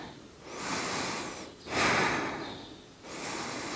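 A woman's faint, slow breathing, in and out, while she holds a side plank pose. The loudest breath is a short one about two seconds in.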